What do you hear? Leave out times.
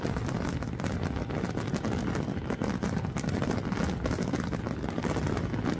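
Aerial fireworks finale: many shells bursting with crackling in a dense, unbroken barrage.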